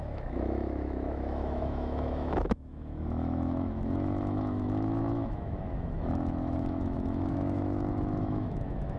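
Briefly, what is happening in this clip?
Dirt bike engine running under way on a rough sandy trail, its note stepping up and down as the throttle and gears change.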